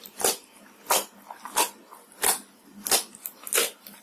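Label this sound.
slime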